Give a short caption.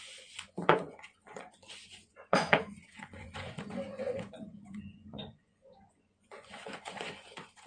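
Pale chalky stone blocks handled out of a cardboard box and set down one by one on a tabletop: irregular clacks and knocks of stone on stone and on the table, with a few stretches of cardboard rustling and scraping.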